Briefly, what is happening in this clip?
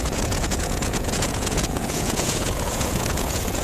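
Cruiser motorcycle riding at a steady cruise, its engine running under heavy wind noise buffeting the rider's microphone.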